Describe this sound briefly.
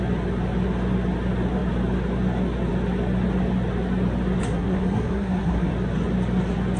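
A steady low machine hum that does not change.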